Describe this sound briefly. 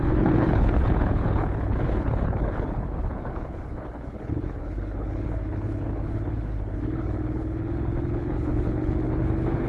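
Honda NC700's parallel-twin engine pulling a motorcycle along a loose gravel track.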